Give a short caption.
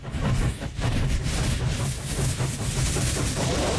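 Victorian Railways K class 2-8-0 steam locomotive approaching under steam, its rhythmic exhaust beats growing steadily louder.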